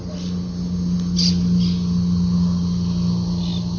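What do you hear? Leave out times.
Insects chirring steadily in a thin high tone.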